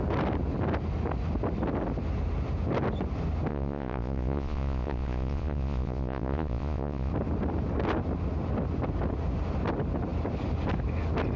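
Road and engine noise inside a vehicle's cabin at highway speed: a loud, steady low rumble with wind noise and irregular brief buffets on the microphone.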